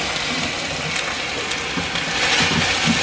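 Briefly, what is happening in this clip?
Hot oil in a clay cazuela sizzling and crackling as handfuls of sliced nopales (cactus paddles) are dropped in, the sizzle swelling with each handful.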